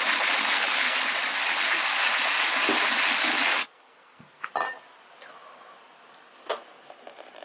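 Fast whisking of a yogurt and gelatine mixture in a stainless steel bowl, a loud steady scraping hiss that stops about three and a half seconds in. After that, quieter pouring into a glass bowl of whipped cream with a couple of light clinks.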